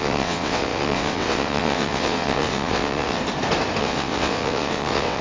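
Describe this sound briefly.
Indian Railways WAP-7 electric locomotive at speed.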